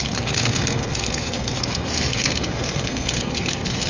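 Paper rustling and crinkling as pages are handled and turned, in flurries of quick, sharp crackles.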